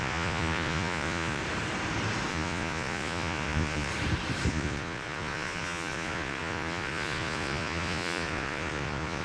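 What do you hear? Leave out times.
Steady wind rushing over the microphone.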